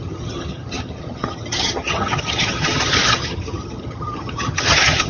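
Dry branches and leaves rustling and crunching underfoot as someone walks through felled brush. It starts about one and a half seconds in, eases off, then picks up again near the end.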